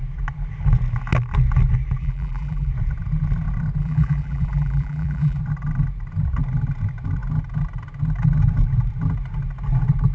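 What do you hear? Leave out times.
Wind and water noise aboard a C&C 31 sailboat heeled under sail: a steady rush of water along the hull with wind gusting on the microphone, and a few sharp knocks.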